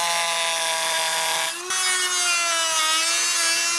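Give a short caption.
Handheld high-speed rotary tool cutting a motorcycle's plastic shroud: a steady high-pitched motor whine whose pitch sags slightly as the bit bites into the plastic.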